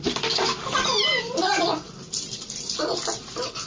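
Wet three-month-old Persian kitten meowing several times while it is being bathed.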